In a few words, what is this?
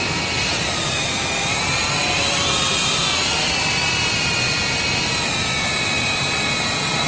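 drone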